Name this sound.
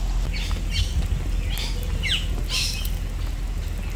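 bird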